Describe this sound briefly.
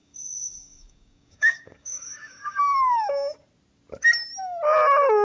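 Dachshund whining and howling in a string of drawn-out calls that slide up and down in pitch, broken by a couple of short sharp yips; the last call is long and falls steadily in pitch.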